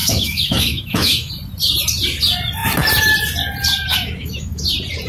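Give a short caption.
Quail chicks peeping: many rapid, high-pitched chirps overlapping almost without pause.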